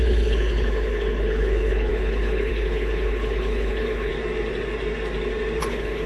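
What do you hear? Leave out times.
Steady low hum with an even hiss above it, the sound of a running machine in a small room, slowly growing a little quieter.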